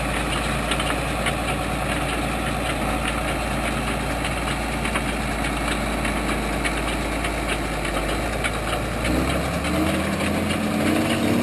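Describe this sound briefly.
Case tractor's diesel engine running steadily.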